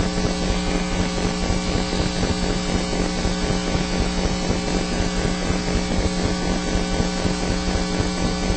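Steady electrical mains hum with a faint hiss on a courtroom audio feed.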